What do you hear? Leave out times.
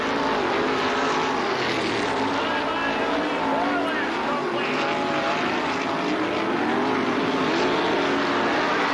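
Winged dirt-track sprint cars racing, their V8 engines rising and falling in pitch as they go around the oval.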